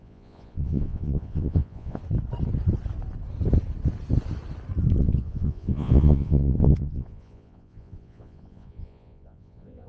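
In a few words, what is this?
wind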